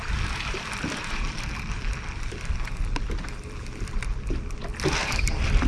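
Wind buffeting the microphone on open water, a steady low rumble, with small waves lapping at the boat hull and a few light clicks; a rush of hiss swells about four and a half seconds in.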